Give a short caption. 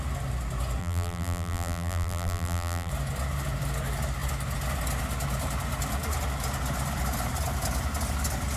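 Supercharged V8 engines of pro street muscle cars, among them a blown Chevy II Nova, rumbling steadily at low speed as they roll past. The sound is a deep, steady rumble with no sharp revs.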